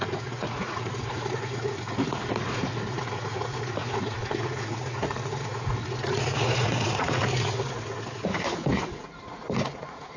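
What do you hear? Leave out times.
Water streaming from the dispenser of a top-loading washing machine into the drum as it fills, splashing onto sudsy water.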